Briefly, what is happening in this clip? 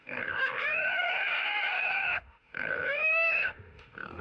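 Wild pig squealing while pig-hunting dogs hold it.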